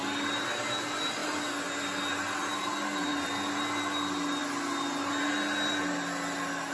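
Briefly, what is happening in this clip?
Hoover Concept One (U3105) direct-air upright vacuum cleaner running on a shag rug: a very loud, steady motor whine over the rush of air.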